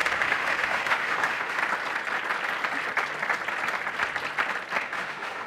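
Audience applauding the end of a talk: many hands clapping in a dense patter that thins out near the end.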